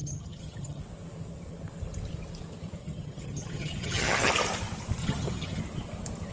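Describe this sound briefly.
Small waves washing in on the shore.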